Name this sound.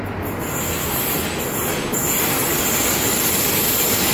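freight train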